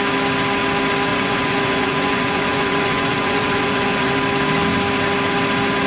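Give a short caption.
Multirotor drone's motors and propellers whining steadily, heard close up: several held tones over a hiss. Lower tones shift pitch a couple of times late on.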